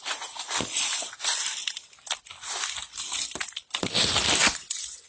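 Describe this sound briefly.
Close rustling and crinkling right against the camera's microphone.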